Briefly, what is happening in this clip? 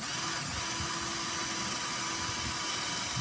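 Makita cordless hammer drill running a masonry bit into a concrete wall: the motor whirs steadily as the bit grinds into the concrete.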